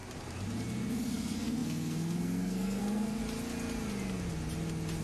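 Chevrolet Suburban's engine accelerating: the note rises steadily for about three seconds, eases off slightly, then holds steady.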